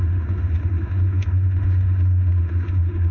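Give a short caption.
Wind and road rumble on a bicycle's seat-post-mounted GoPro Hero 2 in its housing: a loud, steady low rumble as the bike rolls over asphalt, with scattered small clicks from bumps.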